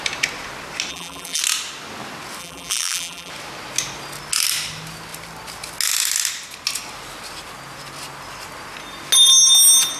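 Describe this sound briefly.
Irregular metallic clicks and clanks as a piston ring compressor is clamped and tightened around an oiled piston.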